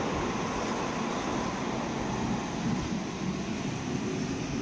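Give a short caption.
Hanshin 5001-series electric train pulling out of a station, its motors and wheels running loud.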